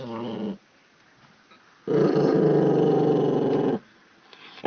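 Yorkshire terrier growling over beef jerky she wants: one growl ends just under a second in, a longer one of about two seconds follows after a pause, and another starts near the end.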